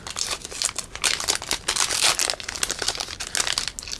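Foil wrapper of a Pokémon Paldean Fates booster pack being torn open and crinkled by hand, with a string of irregular crackles. The sharpest one comes a little past the middle.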